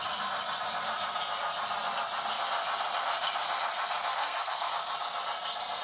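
HO-scale model freight cars rolling past close by on the track: a steady rattling clatter of small wheels on the rails.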